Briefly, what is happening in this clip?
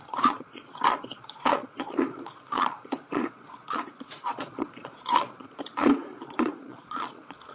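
Close-miked eating: repeated bites and chewing of a soft white sweet.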